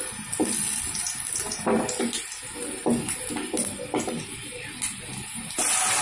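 Wooden spatula scraping and tapping in an aluminium karai while sliced onions, chillies and cumin fry gently in oil. About five seconds in, a sudden loud sizzling rush starts as the wet spinach-and-dal mixture is poured into the hot tempering oil.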